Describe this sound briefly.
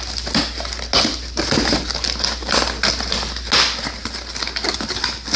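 Cardboard box and plastic wrap being handled and opened: crinkling plastic and scraping cardboard, with irregular sharp crackles.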